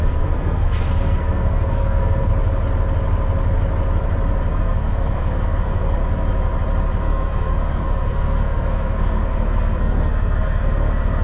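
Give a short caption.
Diesel engine of a 2006 Western Star truck tractor idling steadily, heard from inside the cab.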